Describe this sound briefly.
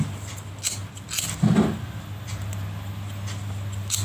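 Gas lighter clicked a few times to singe and seal the cut yarn ends of a crocheted piece, with handling rustle and a steady low hum underneath.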